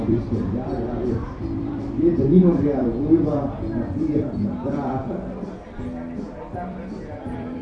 berlin, bürknerstraße: eckkneipe - the city, the country & me: pub
senior dancing at an old school pub
the city, the country & me: may 2008
21 August 2008